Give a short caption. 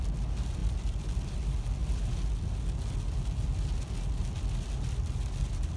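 Steady road and tyre rumble inside a moving car, with wind-blown rain striking the windshield and body as many small hits.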